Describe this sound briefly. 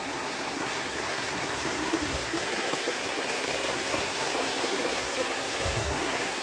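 Flowing stream water, a steady rush with a few soft low rumbles.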